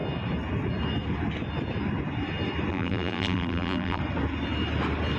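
Loud, steady low engine rumble.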